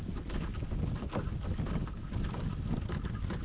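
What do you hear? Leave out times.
Wind buffeting the microphone over the rush of water along a Class A catamaran's hull, sailing at about 11 to 13 knots. The hull slaps and splashes through the chop many times.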